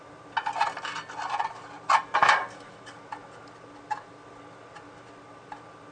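Metal parts clinking by hand as a spacer ring and flex plate are lined up on an engine's crankshaft flange: a short run of light rattles, two sharper clanks about two seconds in, then a few scattered ticks.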